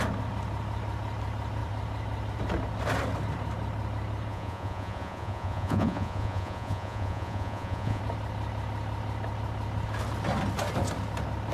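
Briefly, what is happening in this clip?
Diesel engine of a front-load garbage truck idling steadily, with repeated thumps and knocks as bags, tubs and a trash can are emptied into the carry can on its forks.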